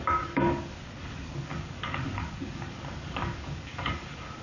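Two wooden knocks as the box and homemade wooden bar clamp are set on the bench, then a few light clicks and ticks as the clamp's screw is turned and its wooden jaws close on the box.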